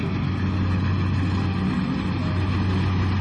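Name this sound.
combine harvester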